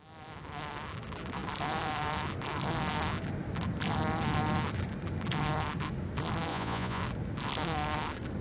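A ground-nesting insect buzzing at its burrow in sandy ground, in bursts about a second long with short breaks between them.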